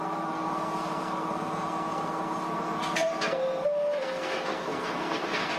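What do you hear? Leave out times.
Chichibu Railway 7500 series electric train running, heard from the front of the train: a steady hum of several even tones with scattered clicks.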